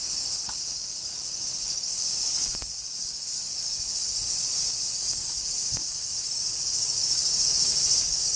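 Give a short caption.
Cicadas buzzing in a steady, high-pitched chorus, with a low, uneven rumble underneath.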